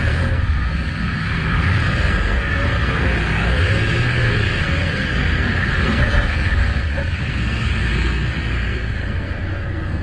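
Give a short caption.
Demolition derby car's engine running hard and revving up and down, heard from inside the gutted cabin.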